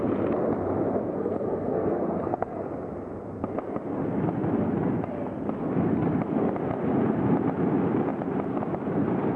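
Fireworks and firecrackers going off in a dense, continuous crackle of many overlapping small bangs, with no real pause.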